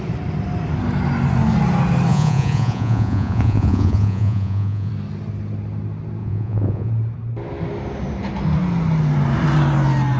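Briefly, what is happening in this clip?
GT3 and GT4 race car engines at full throttle as several cars pass one after another. Each pass swells and fades.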